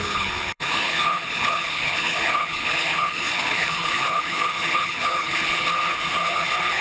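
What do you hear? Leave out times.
Yamaha KT100 single-cylinder two-stroke kart engine at racing speed, heard from on board.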